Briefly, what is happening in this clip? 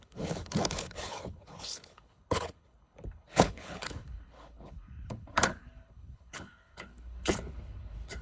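Cleaver chopping a plucked pheasant on a wooden cutting board: irregular sharp knocks with scraping between them.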